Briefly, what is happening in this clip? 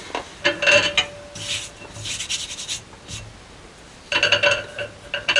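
Loose small metal hardware clinking and rattling as it is handled.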